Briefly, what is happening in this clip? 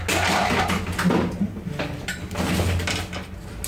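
Handling noise on a desk as a soldering iron is picked up.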